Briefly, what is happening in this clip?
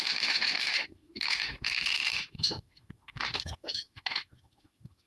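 A metal blade scraping along the edge of a black plastic motorcycle headlight visor, shaving off plastic. A few faint scrapes come first.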